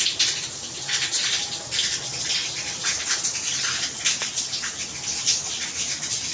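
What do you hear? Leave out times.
Rain falling steadily: a dense hiss of many separate drops and splashes.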